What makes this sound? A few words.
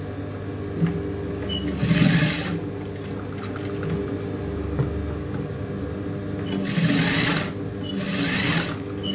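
sewing machine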